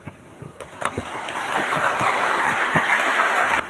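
A small audience applauding. It starts about a second in with a few separate claps, fills out into steady clapping, and stops abruptly near the end.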